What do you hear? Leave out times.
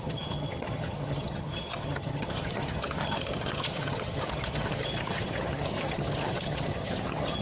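A horse's hooves beating on sand arena footing as it works at canter, a running series of soft hoofbeats and knocks.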